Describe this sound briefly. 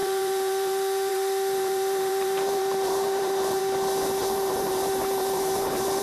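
A steady, unchanging hum at one pitch with overtones, with faint scattered taps and scrapes underneath.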